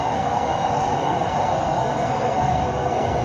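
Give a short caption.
Inside a Hitachi-built SRT Red Line electric commuter train running at speed: a steady rumble of wheels on rail and running noise.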